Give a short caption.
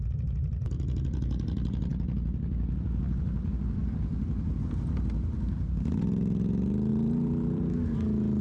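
Can-Am ATV engine running under a steady drone.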